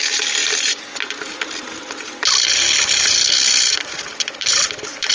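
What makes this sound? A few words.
brush scrubbing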